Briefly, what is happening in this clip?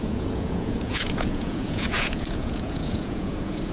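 Cat purring steadily as it is stroked, a low continuous rumble.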